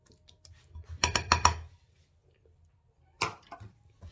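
A metal spoon clinking against a clay bowl: a quick run of about five taps a second in, then one more tap about two seconds later, with a few faint scrapes after it.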